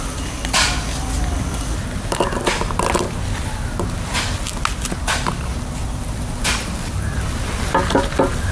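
Irregular knocks, taps and clicks of hands-on food-preparation work, with a sharp click about four and a half seconds in and three quick knocks near the end.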